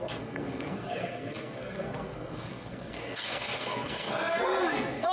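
Steel rapier and dagger blades clinking together in a fencing exchange, with a dense burst of metallic clashing about three and a half seconds in. A raised voice follows near the end.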